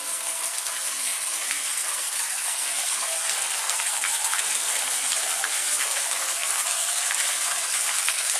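Water pouring from the spouts of a stone fountain and splashing into its basin: a steady gushing.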